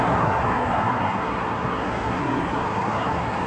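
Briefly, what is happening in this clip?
Road traffic on a city street: cars pass one after another, each swelling and fading, over a steady low engine hum.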